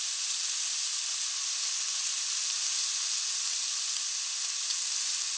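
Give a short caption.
Thin-sliced pork sizzling steadily in a dry nonstick frying pan, cooking without oil.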